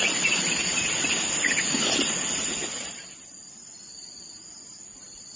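Steady, high-pitched chirring of insects, with a soft rustling background noise and a few faint ticks in the first half that drop away about three seconds in.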